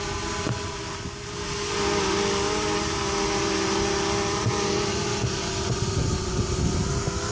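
DJI quadcopter drone's propellers buzzing as it climbs just after takeoff, a steady pitched hum with a few sharp clicks. The sound cuts off suddenly near the end.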